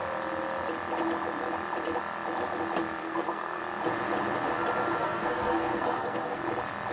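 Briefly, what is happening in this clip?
Hyrel 3D printer running a print, its stepper motors whining and buzzing in steady tones as the print head moves in short strokes.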